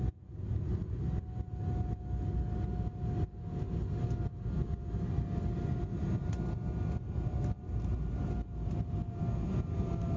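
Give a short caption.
Cabin noise of an Embraer 195 airliner on landing: a steady low rumble with the whine of its turbofan engines, which slowly falls in pitch as the jet comes down onto the runway and starts its rollout. The sound cuts out briefly many times.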